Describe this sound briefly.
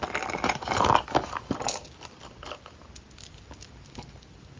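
A pink plastic unicorn-shaped toy case being handled and opened: a few sharp clicks and taps.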